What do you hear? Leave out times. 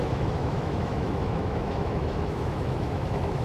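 Steady low drone of a passing container ship's diesel engine and propeller, with water washing along the hull and wind on the microphone.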